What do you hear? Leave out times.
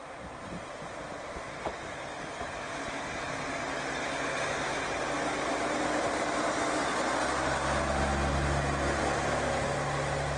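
Diesel engine of a KiHa 40-series railcar running.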